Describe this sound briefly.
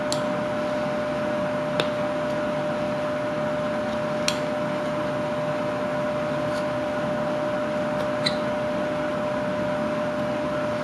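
A steady mechanical hum with a constant tone, and over it a few faint, sharp clicks from a carving knife cutting into the wooden figure.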